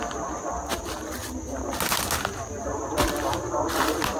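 Footsteps crunching and rustling through dry leaf litter on a steep forest slope, with sharp crackles of leaves and twigs about two seconds in and again near the end, over a steady high insect drone.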